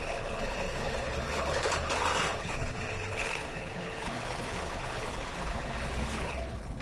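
Electric hand mixer running, its twin beaters whirring through a thick cake batter of egg, sugar, butter and cream cheese in a glass bowl, with a thin steady motor whine. The motor stops about seven seconds in, followed by a few light clicks.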